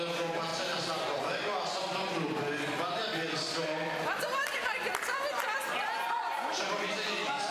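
Several people talking at once in a large sports hall, men's voices most prominent: continuous crowd chatter.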